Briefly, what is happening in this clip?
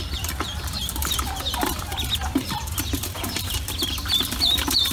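Newly hatched ducklings peeping continuously, high and thin.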